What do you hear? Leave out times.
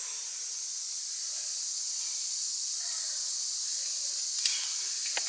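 Steady high-pitched hiss of an insect chorus.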